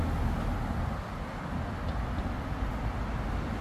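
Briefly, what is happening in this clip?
City street traffic.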